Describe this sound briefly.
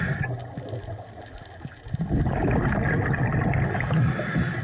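Underwater.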